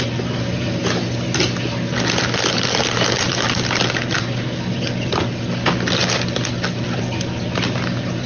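Cellophane candy packaging crinkling in bursts as powder-candy carrots are handled and put into an Easter basket, with one sharp click about halfway through. A steady low hum runs underneath.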